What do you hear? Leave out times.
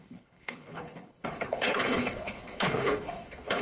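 Hammer N4400 bandsaw being handled.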